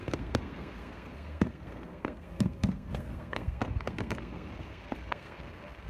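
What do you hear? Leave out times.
Fireworks display: aerial shells bursting in an irregular run of sharp bangs and crackles.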